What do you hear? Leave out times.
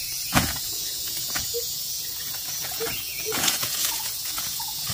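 Small hard round forest fruits knocking and clattering as they are picked up by the handful and dropped into a woven basket, with light rustling of dry leaves underfoot. The knocks come in scattered clusters.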